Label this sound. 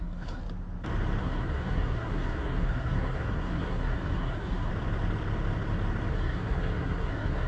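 vehicle engine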